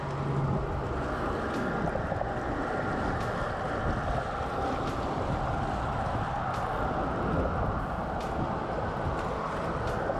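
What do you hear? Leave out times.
Wind buffeting the microphone and small waves lapping on a rocky shore, over a steady low rumble.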